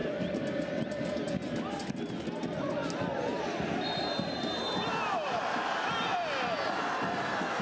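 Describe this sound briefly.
Football stadium crowd noise: many voices shouting and chanting together.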